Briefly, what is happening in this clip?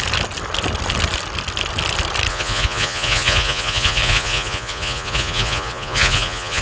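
Wind buffeting the microphone of a phone mounted on a moving bicycle, a steady rumbling rush, with frequent small rattles and clicks from the bike on the road surface.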